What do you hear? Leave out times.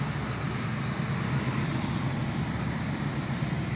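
Steady low drone of engines and tyres from inside a moving car following a pack of Harley-Davidson motorcycles in traffic.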